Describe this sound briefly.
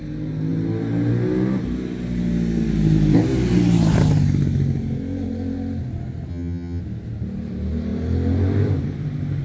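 Road traffic: motor vehicles passing close by one after another, engine pitch rising and falling as each goes past.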